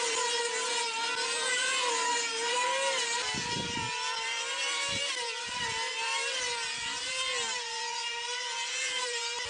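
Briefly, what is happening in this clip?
Small 2.5 cc model engines on control-line combat planes running flat out as the planes circle. Their high whine wavers steadily up and down in pitch as the planes swoop and pass.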